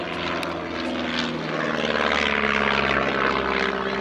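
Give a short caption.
Stampe SV4C biplane's piston engine and propeller running through an aerobatic display, the engine note rising and falling as it manoeuvres.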